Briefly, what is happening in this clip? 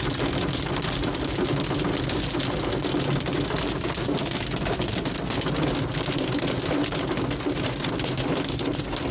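Heavy rain drumming on a car's roof and windshield from inside the moving car: a dense, steady patter of countless drops that holds at the same level throughout.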